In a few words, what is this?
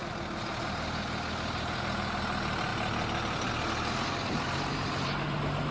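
truck engine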